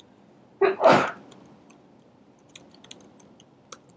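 A short, loud, sneeze-like burst of breath about half a second in, the loudest sound here. After it come a few faint, scattered computer-keyboard key clicks as text is typed.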